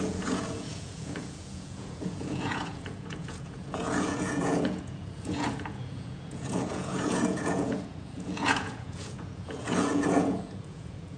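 Wooden spatula stirring cooked vermicelli upma around a nonstick kadai. It gives soft rasping scrapes against the pan in repeated strokes, one every second or two.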